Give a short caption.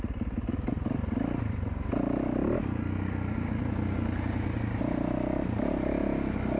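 A 2019 Yamaha YZ450FX's 450 cc single-cylinder four-stroke engine running under way on a dirt trail.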